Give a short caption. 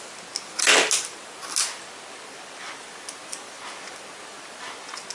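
Small screwdriver clicking against the adjustment screw of a trimmer potentiometer on a DC step-down converter module while the output voltage is turned down.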